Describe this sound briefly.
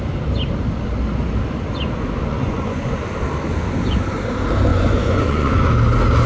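Fire engine driving past.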